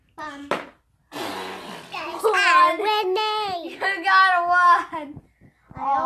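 Children's voices, high-pitched and calling out, with no clear words.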